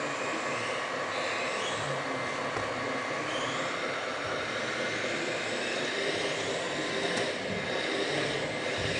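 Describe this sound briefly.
Steady electric whirring of a radio-controlled MAN 8x8 hooklift truck's hydraulic pump and drive, running as the hook arm lowers the container onto the bed.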